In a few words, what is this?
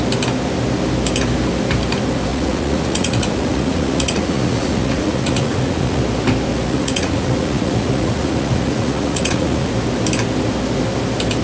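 computer keyboard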